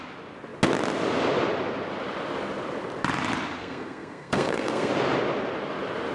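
Regal Compound firework cake firing: three sharp bangs about a half, three, and four and a half seconds in, the middle one a rapid cluster of pops. Each is followed by a long crackling wash that slowly fades.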